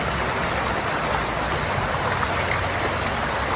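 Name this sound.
stream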